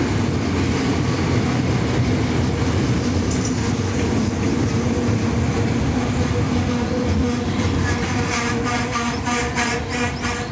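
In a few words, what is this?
train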